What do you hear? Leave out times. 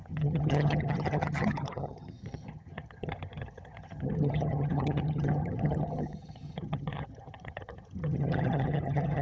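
A diver breathing underwater through a regulator.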